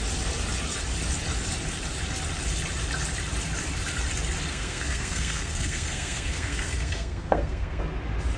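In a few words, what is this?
water stream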